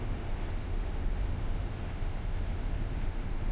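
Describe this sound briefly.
Engine and road noise of an intercity bus on the move, heard inside the cab.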